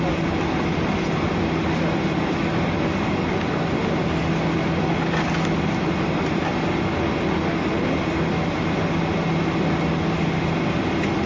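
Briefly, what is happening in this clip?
Jet airliner cabin noise while taxiing after landing: engines at idle and the cabin air system give a steady low hum over an even hiss, with a faint click or rattle a couple of times.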